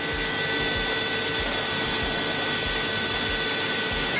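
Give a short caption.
Steam cleaner with built-in vacuum extraction working over fabric seat upholstery: a steady motor whine under a hiss.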